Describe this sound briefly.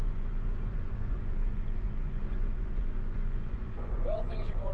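Pickup truck driving across a stubble field, its engine and tyres a steady rumble.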